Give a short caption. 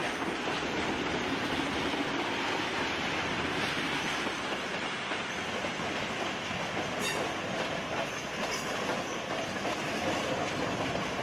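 Netherlands Railways ICM 'Koploper' electric multiple unit rolling past: a steady rumble of wheels on rail, with occasional sharp clicks as the wheels cross rail joints and points.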